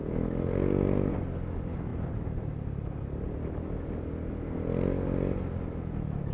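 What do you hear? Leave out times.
Yamaha Mio i 125 scooter's single-cylinder engine running under way with wind noise, its pitch rising and falling with the throttle.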